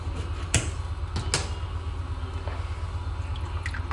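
Kitchen handling at a wok: a few sharp clicks about a second in, over a steady low hum. Near the end, faint ticks as lemon juice starts dripping into the liquid in the wok.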